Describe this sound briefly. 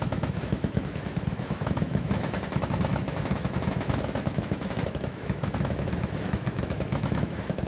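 Many machine guns firing at once along a firing line: overlapping full-auto bursts that run together into one continuous racket with no pause.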